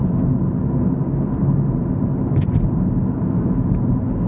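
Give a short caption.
Steady road noise heard from inside a moving car: a constant low engine and tyre rumble.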